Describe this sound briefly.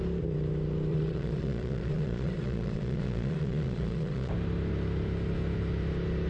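BMW F900R's parallel-twin engine running steadily on the move, its pitch stepping up and down a few times as the revs change.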